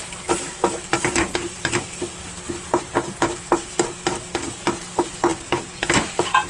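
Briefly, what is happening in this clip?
Egg and chopped cabbage sizzling as they fry in a metal wok.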